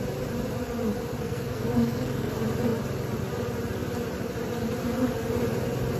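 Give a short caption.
Many honeybees buzzing together at a hive entrance, a steady drone of wings with a low hum, as young bees make orientation flights.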